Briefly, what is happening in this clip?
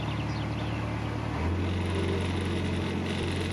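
Narrowboat's diesel engine running steadily under way.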